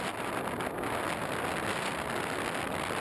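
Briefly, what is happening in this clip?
Steady rush of wind and propeller noise picked up by a GoPro riding on an X8 FPV aircraft in flight.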